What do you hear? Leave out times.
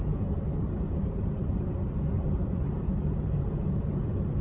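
Steady low rumble of a car's engine and road noise inside the cabin while driving.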